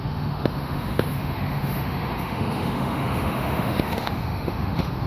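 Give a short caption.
An electric passenger train approaching head-on. Its low steady hum and rumble grow slowly louder.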